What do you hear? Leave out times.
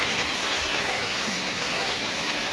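Steady rushing of shallow water, an even hiss with no breaks.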